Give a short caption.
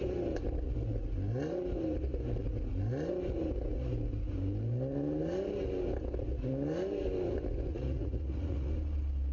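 Jeep JK's V6 engine heard through a Gibson Metal Mulisha aftermarket exhaust, revved up and down again and again.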